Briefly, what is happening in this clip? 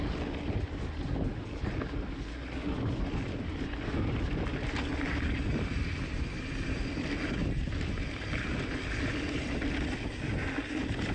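Mountain bike riding down dirt singletrack: tyres rolling over packed dirt, with the bike rattling and knocking over small bumps, and wind rushing over the chest-mounted camera's microphone.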